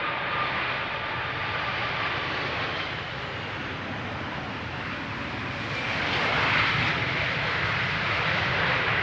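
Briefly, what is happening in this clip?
Silkway West Boeing 747-400 freighter's four jet engines on final approach, with a thin whine over the roar.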